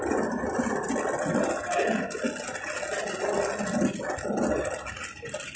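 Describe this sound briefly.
Gas brazing torch hissing steadily as its flame heats a copper refrigerant pipe joint, with uneven lower background noise underneath.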